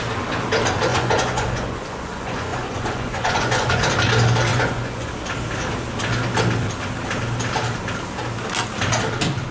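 Blackboard eraser rubbing chalk off a blackboard in repeated uneven strokes, with a couple of sharp knocks near the end, over a low steady hum.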